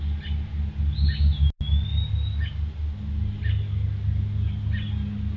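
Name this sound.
bird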